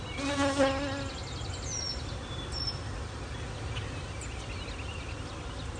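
Honey bees buzzing around an open hive, with one bee passing close by about half a second in, its buzz briefly louder. Faint bird chirps sound now and then.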